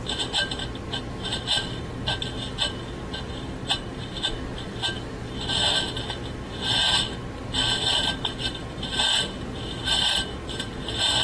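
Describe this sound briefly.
Sharp clicks and ticks at irregular intervals.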